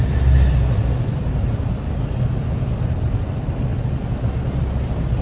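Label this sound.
traffic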